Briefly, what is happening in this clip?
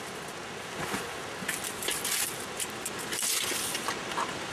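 Stainless steel double-wall chimney pipe sections clinking and scraping as they are handled and worked together: an irregular scatter of sharp metallic clicks and rattles.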